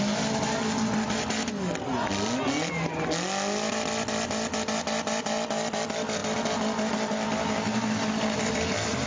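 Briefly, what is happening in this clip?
Several demolition derby cars' engines revving up and dropping back again and again, with repeated short crashes of cars hitting each other.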